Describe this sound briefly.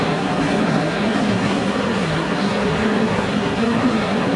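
Westinghouse AW12-1 box fan with its Marco motor running on high: a steady motor hum under the even rush of air from the blade.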